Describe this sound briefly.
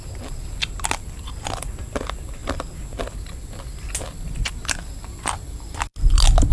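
Crisp fried banana chips being bitten and chewed close to a lapel microphone: a run of small sharp crunches and clicks.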